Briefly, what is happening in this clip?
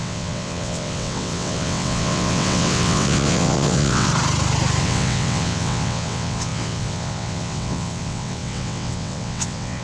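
A motor vehicle passing by.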